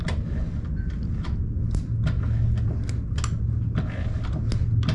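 Irregular sharp snapping clicks, the loudest about two seconds in, from a spark jumping the gap of a grounded spark plug as the crankshaft is turned over by hand with a wrench. The snapping is the sign that the ignition is sparking on this plug.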